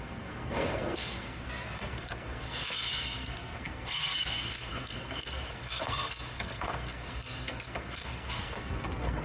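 Metal parts and tools clanking, scraping and knocking during hands-on work on a combine harvester's engine bay, with two louder ringing metallic clatters about a third of the way in. A steady low hum runs underneath.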